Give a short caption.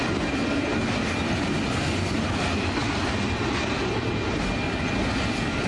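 Union Pacific double-stack container train's cars passing at speed, a steady rumble of wheels on rail.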